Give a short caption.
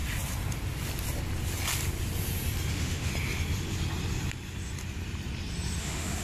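Small electric motors of a radio-controlled foam model plane running on the ground, their whine rising and falling several times as the throttle is worked, over a steady low rumble of wind on the microphone.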